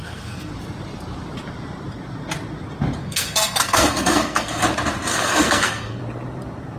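A vehicle engine cranking and starting: a loud, fluttering burst for about three seconds from midway, over a low steady engine rumble.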